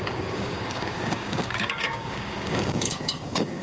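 Handling noise as a hub-motor front wheel is worked into a bicycle fork: rustling and scraping throughout, with a cluster of sharp metallic clicks near the end as the axle seats.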